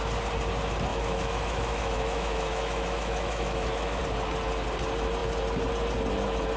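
1955 Chevrolet Bel Air's Power Pack V8 idling steadily, with a constant low hum.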